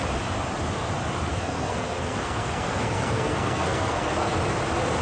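MTR M-Train running through an underground station without stopping: a steady rumble of wheels and running gear, growing a little louder about halfway through, heard behind platform screen doors.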